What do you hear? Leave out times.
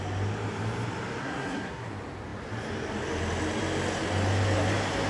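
Motor traffic passing on the street.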